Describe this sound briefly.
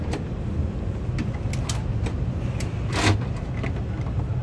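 Steady low hum of an Airbus A330-300 cabin before departure.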